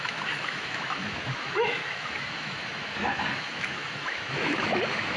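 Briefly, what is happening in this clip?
Muffled river water sloshing around a camera held at and below the surface, with a few short squeaky sweeps.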